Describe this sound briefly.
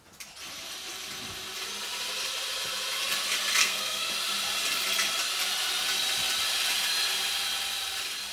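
Tools knocking and scraping on the rusty metal of an old drain sump.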